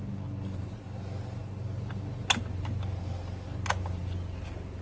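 A few light clicks and ticks from hands working a scooter's rear brake caliper bleeder fitting and its clear plastic bleeder tubing, with one sharper click about two seconds in, over a steady low hum.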